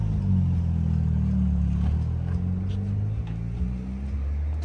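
A motor vehicle's engine running at low, steady revs close by, easing off near the end, with one sharp knock just before it stops.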